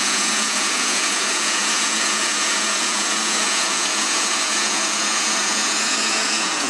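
Countertop electric blender running steadily, whirring as it blends lemon juice, vodka, cucumber and jalapeño slices into a cocktail. Its motor winds down and stops near the end.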